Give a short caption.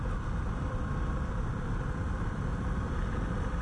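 Yamaha MT-07 motorcycle on the move: its parallel-twin engine running under a heavy, steady rush of riding wind on the camera microphone.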